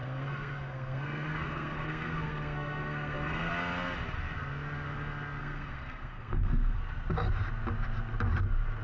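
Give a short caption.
A motor running steadily, its pitch slowly rising and falling.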